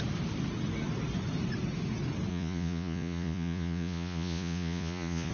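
Steady airliner cabin noise in flight: an even low rumble that does not change.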